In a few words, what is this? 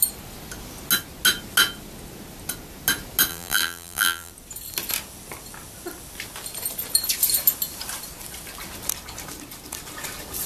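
hammer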